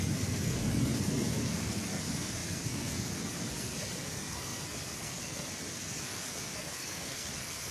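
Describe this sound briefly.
Thunderstorm: heavy rain pouring steadily.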